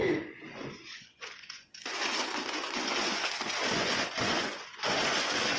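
Rustling and crinkling of folded mekhela sador cloth being handled and opened out. Quieter at first, it grows louder about two seconds in, with a few sharper crackles about three and a half and four and a half seconds in.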